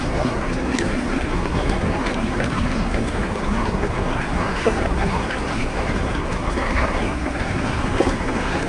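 Water running in a small stone-lined ditch: a low, steady rushing noise with scattered small ticks.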